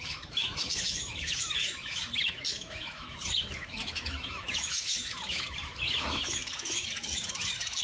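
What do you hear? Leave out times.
A flock of budgerigars chattering continuously, with many overlapping sharp chirps and squawks.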